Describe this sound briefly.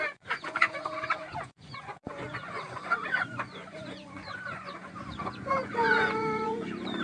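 A flock of chickens clucking and chirping as they crowd round for feed, with a few longer held calls mixed in.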